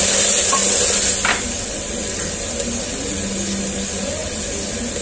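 Soaked chickpeas and ground spices sizzling in hot mustard oil in an open pressure cooker pot while a wooden spatula stirs them. The sizzle is stronger for the first second and a half, with a light knock of the spatula, then settles to a quieter steady hiss.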